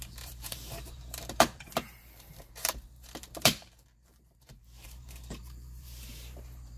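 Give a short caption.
A metal pry tool working behind the plastic housing of a Tesla Model 3's overhead dome light: scattered sharp clicks, taps and scrapes of metal on plastic as the housing's retaining clips are forced.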